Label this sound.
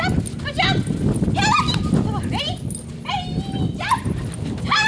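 dog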